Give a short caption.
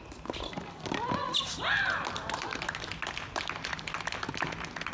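Sharp, irregular knocks of a tennis ball bouncing on a hard court and being struck by rackets, with footsteps and distant voices.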